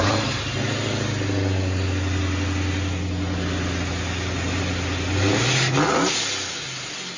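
Supercharged Dodge Charger HEMI V8 fires up suddenly and runs loud and steady for about five seconds. About five and a half seconds in it revs up once, then drops back to a quieter idle.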